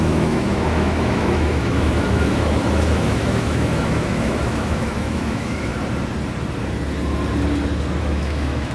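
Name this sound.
engine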